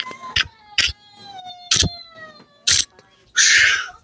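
Handling noise from a hand-held camera and plush puppets being knocked about: a few sharp knocks about a second apart and short rustling bursts, with a faint tone gliding slowly down in pitch through the first half.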